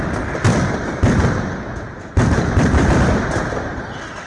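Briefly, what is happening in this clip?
Mascletà firecrackers (masclets) going off in a dense, continuous barrage of very loud bangs.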